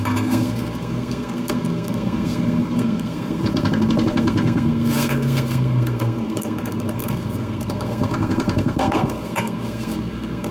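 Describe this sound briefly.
Sharp clicks and taps of small tools and phone parts being handled, with a low hum that comes and goes.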